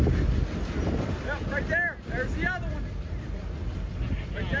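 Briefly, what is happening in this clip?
Steady low rumble of a moving passenger train, with wind on the microphone.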